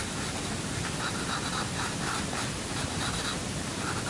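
Pencil scratching faintly on paper in a series of short, quick strokes.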